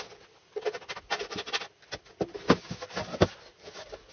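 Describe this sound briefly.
Gloved hands fitting a thin curved sheet-metal cover onto a small MDF box, making irregular light taps, clicks and scrapes of metal and wood being handled.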